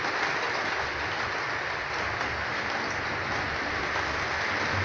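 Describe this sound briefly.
Steady hiss of rain falling as a storm moves in.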